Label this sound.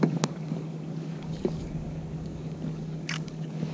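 fishing reel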